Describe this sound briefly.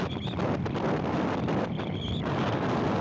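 Steady wind rush buffeting the microphone of a moving motorbike, mixed with the road noise of the ride.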